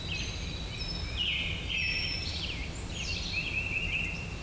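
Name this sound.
turkey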